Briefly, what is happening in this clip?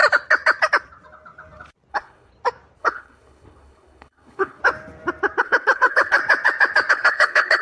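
Chukar partridge calling.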